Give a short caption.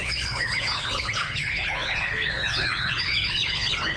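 Many white-rumped shamas (murai batu) singing at once in a contest, a dense, unbroken chorus of overlapping whistles and fast, sliding notes.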